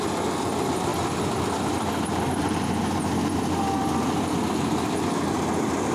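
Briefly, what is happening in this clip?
Tracked MS-1200 combine harvester running as it cuts standing crop: a steady drone of engine and threshing machinery that grows gradually louder.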